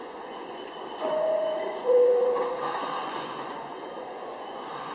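Door-closing chime of an R68 New York City subway car: two steady tones about a second in, the second lower than the first. A hiss of air follows, over the steady hum of the train standing at the platform.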